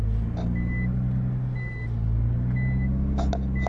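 Nissan GT-R R35's twin-turbo V6 idling, heard from inside the cabin, while a warning chime beeps about once a second. A couple of sharp clicks sound near the end.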